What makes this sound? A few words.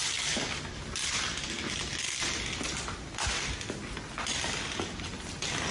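footsteps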